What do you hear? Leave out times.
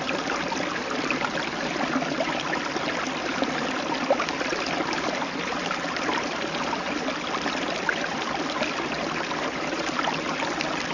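Steady rushing of running water, like a stream, with no change in level.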